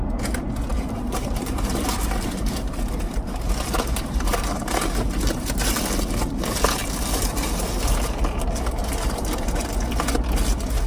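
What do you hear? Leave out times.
Close-up eating sounds: chewing and mouth smacking on a burger, with many short wet clicks, over a steady low hum inside a car.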